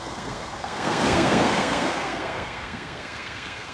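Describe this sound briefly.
Soft sea waves washing onto a beach.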